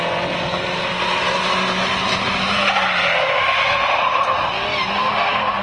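Small hatchback's engine revving hard, its pitch rising and dipping with the throttle. The tyres skid and scrub loudly on asphalt as the car slides sideways, most strongly from about halfway through to near the end.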